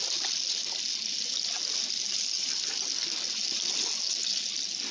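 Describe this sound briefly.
Breaded walleye fillets frying in hot oil in a pan: a steady sizzle, with occasional light taps and scrapes as the pieces are turned with tongs.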